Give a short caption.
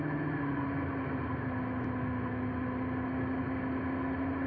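Motorcycle engine running steadily at road speed, its pitch rising slowly, under a constant rush of wind noise.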